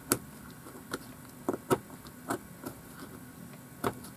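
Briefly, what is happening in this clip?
Craft knife blade paring small slivers from the tip of a wooden twig dip-pen nib: about a dozen short, sharp clicks at uneven intervals as the blade nicks through the wood.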